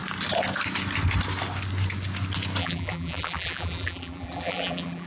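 Dry pine needles and twigs crackling and rustling as a gloved hand digs into the forest-floor litter to pick a porcini, in irregular small crackles.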